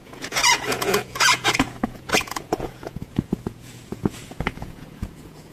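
Zontes G1 motorcycle seat being unlatched and lifted off: a second or so of plastic scraping and rustling, then scattered clicks and light knocks as it comes free.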